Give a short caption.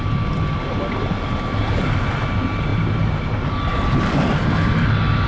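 Sportfishing boat's engines running steadily: a low, even hum with a thin, steady high whine over it and a hiss of wind and water.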